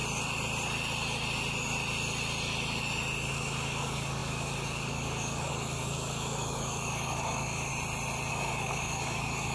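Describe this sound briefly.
Pressure washer running steadily: the hiss of the spray gun's wide fan of water hitting metal siding, over a constant low engine drone from the pressure-washing rig, while the cleaning mix is applied before the rinse.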